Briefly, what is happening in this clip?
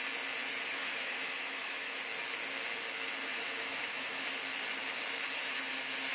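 MIG welding arc in short-circuit transfer, .035 E70S-3 wire at 17.6 volts under 75/25 argon-CO2 gas, sizzling steadily as a Boa308i borewelder lays a bead inside a 1 5/8-inch bore.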